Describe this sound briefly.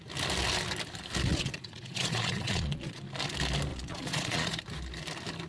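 Clear plastic bag worn over a hand crinkling and rustling in irregular bursts as the hand moves.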